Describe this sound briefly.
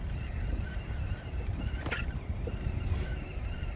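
Wind rumbling on the microphone, with the faint whir of a spinning reel being cranked.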